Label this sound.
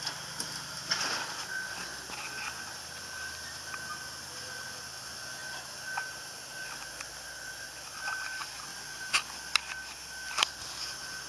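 reversing alarm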